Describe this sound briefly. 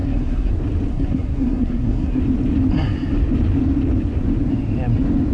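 Steady low rumble of wind buffeting an action camera's microphone, with a few short, faint bits of voice in between.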